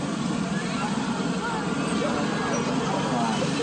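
Outdoor ambience: faint, indistinct voices of people chatting in the background over a steady low hum of noise.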